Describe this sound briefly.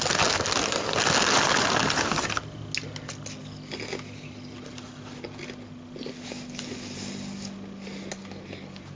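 Crinkling of a Lay's potato chip bag and sandwich wrapper being handled, in three loud stretches.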